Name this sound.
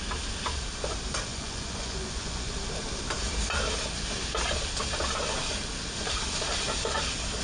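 frying bacon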